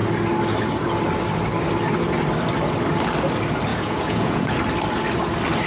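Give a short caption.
Water trickling and lapping along the hull of a slow-moving canal boat, over a faint steady hum.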